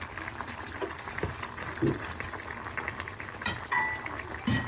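Pieces of hen sizzling in a frying pan, with a wooden spatula stirring and knocking against the pan three times, the loudest knock near the end. A short high tone sounds about three and a half seconds in.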